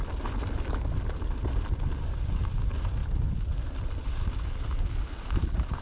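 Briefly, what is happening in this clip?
Mountain bike riding down a rough trail: wind buffeting the camera microphone over a low rumble from the tyres, with constant rattling knocks and clicks from the bike over rocks and roots.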